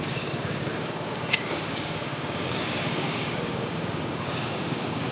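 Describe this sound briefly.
Steady outdoor background noise with no clear single source.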